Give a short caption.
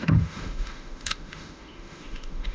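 Handling of a revolver and .38 Smith & Wesson cartridges.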